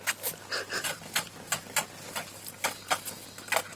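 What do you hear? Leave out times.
Syrian hamster scrabbling in wood-shaving bedding and handling a plastic ping pong ball.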